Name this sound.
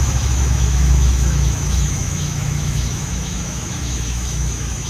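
insects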